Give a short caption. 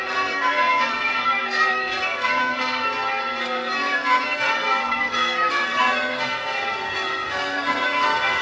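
Church tower bells change ringing, the bells striking one after another in a steady, unbroken sequence.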